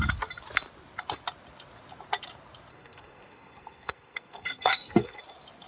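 Light metal chain clinking and jangling in short scattered bursts, densest about four and a half seconds in, from the chain that hangs a steel shooting target from a wooden frame.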